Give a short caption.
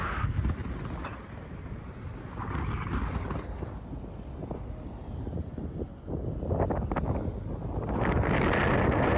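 Wind buffeting the microphone of a camera on a moving vehicle.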